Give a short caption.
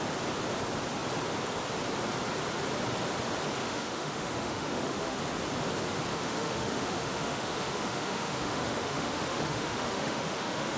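Heavy downpour from a supercell thunderstorm, a steady, loud rushing roar of precipitation hitting the road and meadow without letting up.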